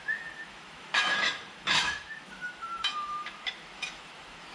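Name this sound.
metal tools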